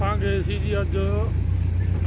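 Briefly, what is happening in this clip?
Vehicle engine running with a steady low hum while driving slowly, heard from inside the cab, with scattered knocks and rattles.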